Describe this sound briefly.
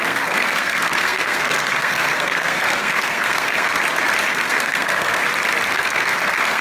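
Large audience applauding, a dense, steady mass of clapping.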